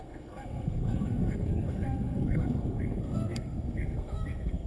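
A bird honking over and over, about two short calls a second, starting about one and a half seconds in, over a steady low rumble.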